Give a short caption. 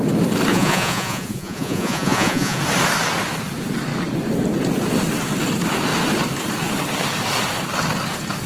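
Wind rushing over an iPhone microphone tucked under a ski helmet during a ski run, together with skis sliding on snow.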